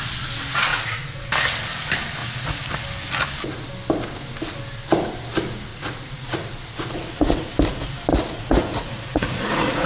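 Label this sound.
wok frying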